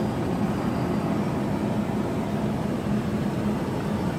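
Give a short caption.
Steady cockpit noise of an Airbus A330-300 on final approach: a constant rush of air and engine hum with a low drone, unchanging throughout.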